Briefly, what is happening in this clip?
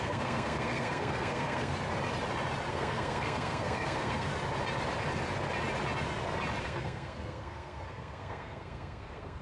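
Mumbai–Pune Intercity Express running through a station at speed without stopping.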